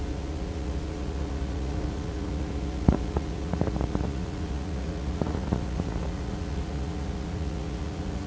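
Steady electrical mains hum with a faint hiss, with no motorcycle engines heard. A cluster of small clicks comes about three seconds in and another about five and a half seconds in.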